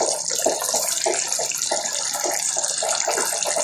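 Quail gravy simmering in a pan, faint irregular bubbling pops over a soft steady hiss, with one light knock near the end.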